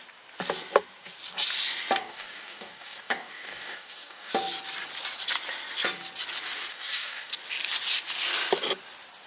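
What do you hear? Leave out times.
Hands working at a Porsche Macan transfer case fill hole: scattered sharp clicks and small metallic clinks from handling a fluid bottle and tools.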